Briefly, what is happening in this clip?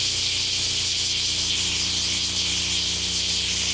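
Steady insect chorus, a dense high-pitched buzz of crickets or similar insects, unchanging throughout, with a faint low hum underneath.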